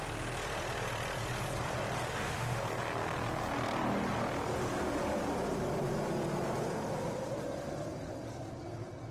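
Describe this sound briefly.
Small turbine helicopter running close by, with a steady high turbine whine over the rotor noise.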